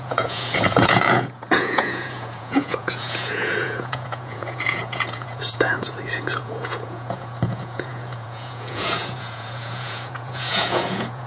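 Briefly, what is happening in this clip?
Model starship and its display stand being handled and fitted together close to the microphone: small scattered clicks and taps.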